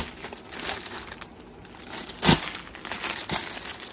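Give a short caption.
Plastic packaging of bed sheets crinkling and rustling as the packs are handled, with scattered sharp crackles throughout.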